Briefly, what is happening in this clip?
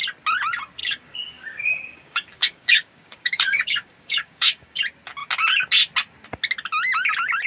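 Budgerigars chirping and chattering: a quick, continuous stream of short, high chirps and squawks.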